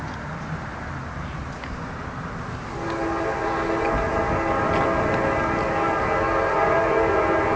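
Air horn of a Norfolk Southern GE Dash 9-44CW locomotive sounding one long, steady chord, starting about two and a half seconds in and growing louder as the train approaches a grade crossing. It is heard over the low rumble of the oncoming train.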